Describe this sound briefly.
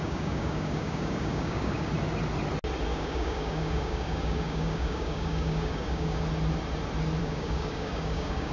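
KTM ETS electric train standing at a platform, its on-board air-conditioning and auxiliary equipment giving a steady rushing noise with a low hum.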